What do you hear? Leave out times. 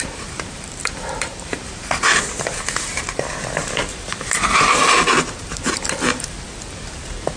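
Hobby knife carving at the hole in a hollow plastic nose cone to enlarge it: irregular sharp clicks and short scraping rasps as bits of plastic are cut away.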